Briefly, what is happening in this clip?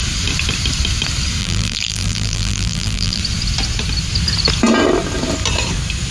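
Rice-paste snacks deep-frying in hot oil in a frying pan, a steady sizzle, while a perforated steel skimmer clicks and scrapes against the pan and a steel plate as the fried pieces are lifted out.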